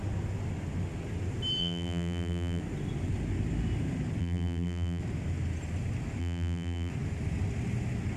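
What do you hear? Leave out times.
Steady low rumble of street traffic around a town square.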